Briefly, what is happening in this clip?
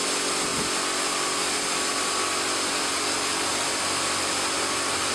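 AA4C AA-360RD touchless car wash machine spraying water at high pressure onto a car. The jets make a loud, steady hiss over a steady pump hum.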